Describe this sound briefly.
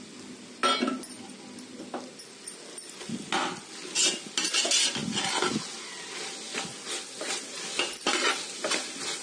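Chopped tomatoes tipped into onions and ginger-garlic paste frying in oil in a metal pot, with a steady sizzle.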